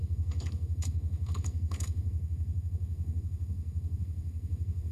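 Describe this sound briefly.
Film sound: a steady low pulsing throb.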